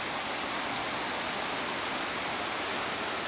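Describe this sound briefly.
Water pouring over a wide mill-dam spillway and rushing down a shallow, rocky riverbed: a steady, loud, unbroken rush.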